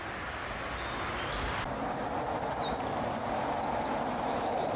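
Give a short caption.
Several songbirds singing rapid, high trilling phrases over steady outdoor background noise.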